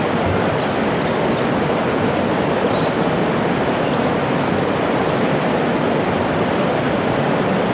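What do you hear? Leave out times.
River rapids: fast shallow water running over rocks, an even, unbroken rush of water.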